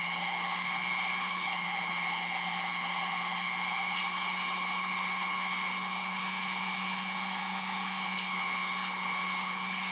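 A Dumore sensitive drill press's AC-DC motor running steadily, a whine over a low hum. It has an unexplained running noise that the owner doubts is a bad bearing.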